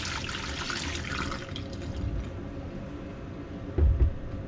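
A stream of liquid poured from a container splashing into a stainless steel sink and down its drain, tailing off and stopping about two seconds in. A short low thump follows near the end.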